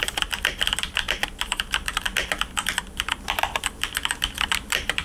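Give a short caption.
Typing on a stock Keychron K4 mechanical keyboard with Gateron Brown tactile switches, a plastic case and lubed stabilisers.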